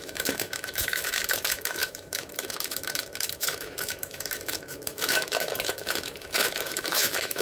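Foil wrapper of a Panini football trading-card pack being torn open and crinkled by hand: a busy, irregular run of crackles.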